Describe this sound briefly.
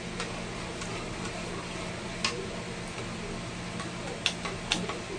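Metal spatula stirring yogurt into a thick spice paste in a metal kadai, with scattered clinks and scrapes of the spatula against the pan.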